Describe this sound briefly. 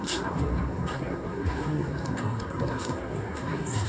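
Close-up mukbang eating sounds: a person chewing roast chicken with open-mouthed smacking and many short, sharp wet mouth clicks scattered throughout.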